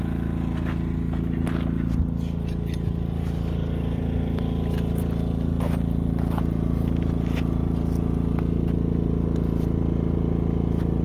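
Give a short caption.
Small portable inverter generator running steadily with an even engine hum.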